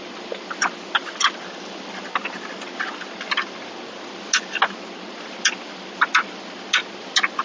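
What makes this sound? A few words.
plastic handling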